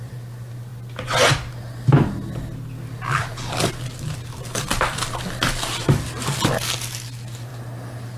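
Plastic shrink wrap being torn and crinkled off a trading-card hobby box, in a series of short tearing, crackling bursts starting about a second in and ending near the end, over a faint steady hum.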